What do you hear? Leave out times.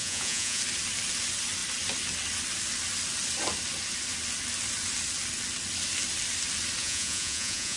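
Green beans, mushrooms and garlic sizzling steadily in a nonstick frying pan as butter melts into them, stirred with a wooden spoon.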